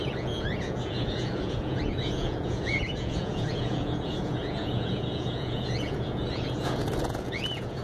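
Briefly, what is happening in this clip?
Birds in a cage of doves: many short high chirps throughout, with now and then a brief flutter of wings, over a steady low hum.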